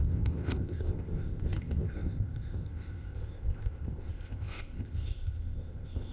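Motocross bike engine running hard on a beach race course, heard from the handlebar with heavy wind buffeting on the microphone and a few short sharp ticks now and then.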